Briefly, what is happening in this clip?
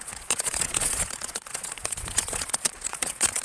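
Heavy rain falling on open water and close around the microphone: a dense, crackling hiss of countless drops at a steady level.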